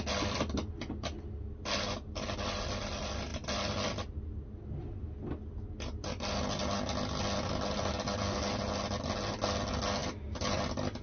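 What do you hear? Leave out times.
High-voltage fractal (Lichtenberg) burning on a soaked cedar board.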